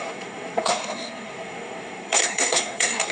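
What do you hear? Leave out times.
Metal measuring spoons clinking against each other and against a small glass bowl: two single clinks.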